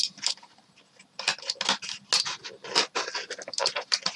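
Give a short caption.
Packaging being picked at and peeled off by hand: irregular scratching, scraping and tearing of cardboard and plastic, with small sharp clicks. It is the clearing away of the pieces that block the screws holding a toy car in its display box.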